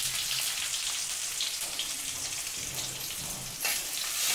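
Freshly added sliced onions sizzling and crackling in hot oil with mustard and cumin seeds in an iron kadai. A metal spatula scrapes the pan once near the end.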